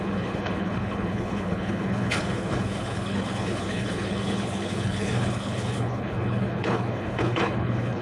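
Steady hum of a rolled ice cream machine's refrigerated steel cold plate running. Near the end, three sharp knocks as a glass milk bottle is set down on the steel pan.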